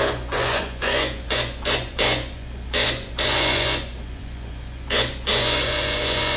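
Saeco Magic Deluxe espresso machine's vibratory water pump running in short bursts, then steadily near the end, pressurising the boiler in technician's mode to test for a leak.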